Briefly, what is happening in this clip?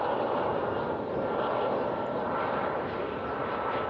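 Airbus A320-214's CFM56 turbofan engines on landing approach: a steady jet rumble with a thin high whine that slowly falls in pitch.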